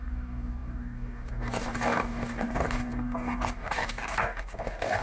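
Pages of a picture book being handled and turned: faint paper rustling and small knocks starting about one and a half seconds in, with one sharper snap of a page about four seconds in.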